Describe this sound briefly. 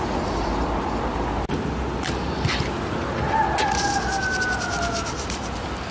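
Seasoning being sprinkled onto thin slices of raw meat on a wooden cutting board, with a few sharp taps and clicks, two of them loud.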